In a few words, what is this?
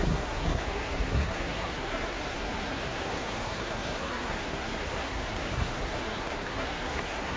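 wind noise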